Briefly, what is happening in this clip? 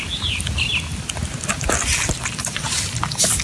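Pet rabbit chewing a strawberry: faint, irregular soft clicks of nibbling and chewing over a low steady rumble.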